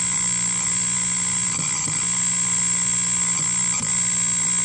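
Old Panasonic portable tape recorder's audio stage motorboating: a loud, steady, buzzing drone from its speaker, with a few faint clicks. The fault is one the repairer traces to a corroded connection at a capacitor on the circuit board, which he is betting is the problem.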